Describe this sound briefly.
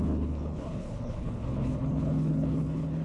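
Heavy truck's diesel engine pulling under load.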